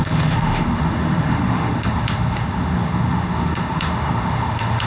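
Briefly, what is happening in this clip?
Push-button switch of a rechargeable LED headlamp clicked repeatedly, cycling its light modes: about nine sharp clicks, several in quick pairs, over a low steady hum.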